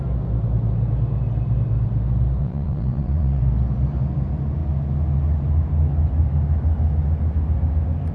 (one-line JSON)
{"title": "小琉球遊客中心, Liuqiu Township - A distant ship whistle", "date": "2014-11-01 10:06:00", "description": "Birds singing, A distant ship whistle", "latitude": "22.35", "longitude": "120.38", "altitude": "9", "timezone": "Asia/Taipei"}